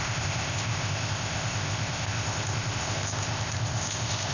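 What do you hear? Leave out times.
Clear plastic shrink wrap on a DVD case crackling and crinkling under fingers, over a steady low hum.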